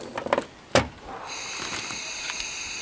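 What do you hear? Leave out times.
A few sharp clicks and knocks.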